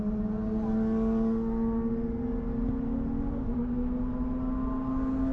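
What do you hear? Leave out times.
Highway traffic noise heard from inside a moving car, with a steady engine note that slowly rises in pitch. A motorcycle weaving through traffic passes close alongside on the right.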